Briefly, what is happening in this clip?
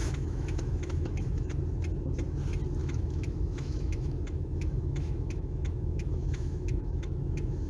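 Car idling at a standstill, heard inside the cabin as a steady low rumble, with the left turn-signal indicator clicking at an even pace.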